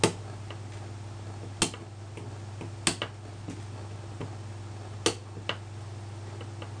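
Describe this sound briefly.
Side cutters snipping off the soldered wire leads of components on a circuit board.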